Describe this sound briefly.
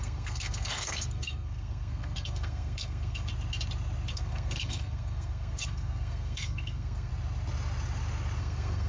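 Steel tow chain clinking and rattling in short spells as it is wrapped around a semi tractor's rear differential, over a truck engine idling steadily.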